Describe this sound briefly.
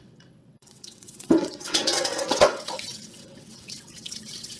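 Tap water running into a stainless steel bowl of raw chicken legs, splashing as hands rub and rinse the pieces.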